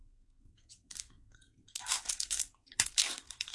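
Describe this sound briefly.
Foil wrapper of a Panini NBA Hoops basketball card pack being torn open by hand.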